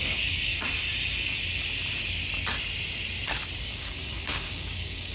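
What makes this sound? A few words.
cane cutter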